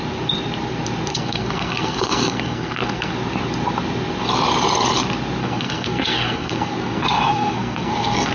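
Eating and drinking mouth sounds: chewing and sips of a drink through a straw, heard as small clicks and short bursts, with one longer sip about four and a half seconds in.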